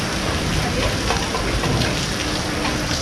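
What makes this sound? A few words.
rain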